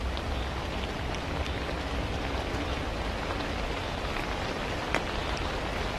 Lithuania, Utena, raining stops
binaural mics burried in the grass